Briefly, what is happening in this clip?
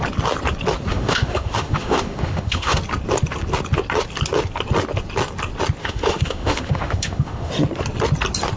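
Close-up, wet chewing of instant ramen with many small mouth clicks and smacks.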